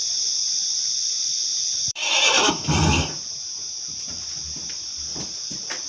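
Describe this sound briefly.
Crickets chirping steadily.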